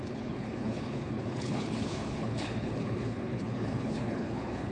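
Steady low rumble of restaurant dining-room background noise, with a few faint light clicks.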